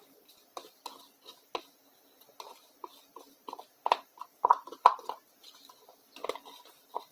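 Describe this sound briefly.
A metal spoon stirring a thick paste of sawdust and white wood glue in a small tin can.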